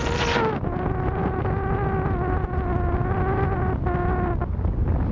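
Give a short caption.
Heavy wind rumble on the microphone of a camera riding loose on the hood of a moving car.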